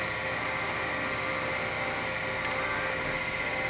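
Steady hiss with a faint, constant electrical hum: room tone with no distinct event.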